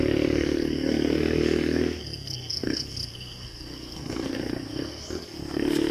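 A person out of breath from climbing steps, groaning aloud with hard breathing: one long strained groan, then two shorter ones. Faint high chirps come in between.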